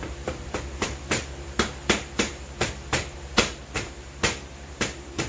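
A small hammer taps the halves of a McCulloch 10-10 chainsaw crankcase together, seating the snug halves. The sharp taps come about three a second, grow louder through the middle and ease off near the end.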